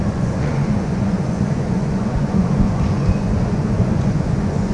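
Steady low rumble of a Boeing 737-800 heard from inside the cabin, with an even hiss above it.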